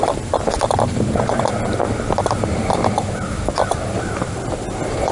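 Footsteps on a dirt trail covered in dry fallen leaves, with faint, uneven crunching and crackling several times a second.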